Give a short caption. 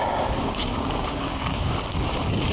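Mountain bike riding over a dirt trail covered in dry leaves: steady tyre and wind noise, with a few sharp clicks and knocks from the bike.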